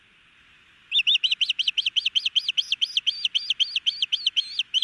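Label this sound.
osprey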